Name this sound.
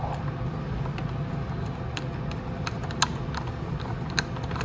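hex key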